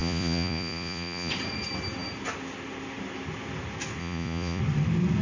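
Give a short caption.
Tram running along the street, heard from inside the car.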